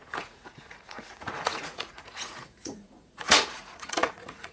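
Plastic blister pack being handled and pried open: a run of sharp crackles and clicks, the loudest about three and a half seconds in.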